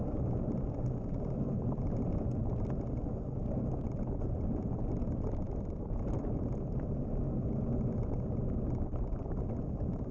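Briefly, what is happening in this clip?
Mountain bike rolling over a loose gravel dirt road: a steady rumble of knobby tyres on gravel mixed with wind on the microphone, with small clicks and rattles from the bike throughout.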